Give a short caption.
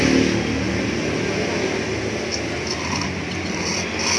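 Road traffic.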